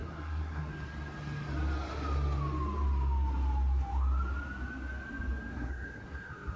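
Distant siren wailing, its pitch gliding slowly up and down in long sweeps, over a low rumble that swells in the middle.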